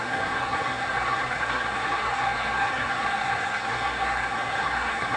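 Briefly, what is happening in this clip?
Sieg SX2.7 bench mill's spindle running freely at about 1,020 RPM: a steady whir with a few steady tones.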